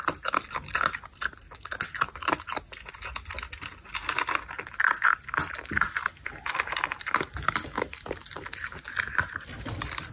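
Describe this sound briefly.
A Basenji eating dry kibble from a stainless steel bowl, with many rapid, irregular crunches as she chews.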